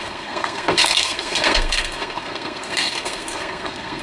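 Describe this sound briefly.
Steady rain falling.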